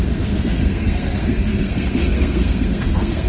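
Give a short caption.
Cars of a CSX manifest freight train rolling past: a steady low rumble of steel wheels on the rails.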